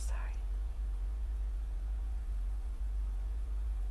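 A person's short breathy, whisper-like exhalation near the start, then a steady low hum.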